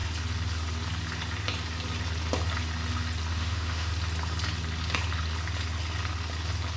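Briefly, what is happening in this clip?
Battered shrimp deep-frying in hot oil in a wok: a steady sizzle with a low hum underneath. A few sharp clicks stand out.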